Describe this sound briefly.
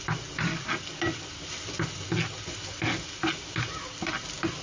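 Garlic and ginger sizzling in butter in a frying pan, being browned.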